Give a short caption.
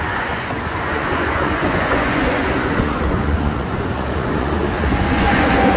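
Steady road traffic noise from passing vehicles.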